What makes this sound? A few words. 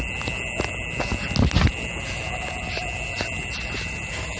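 clicks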